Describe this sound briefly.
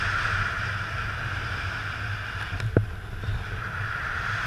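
Steady rush of airflow over the microphone of a camera carried on a paraglider in flight, a low rumbling buffet under a hiss.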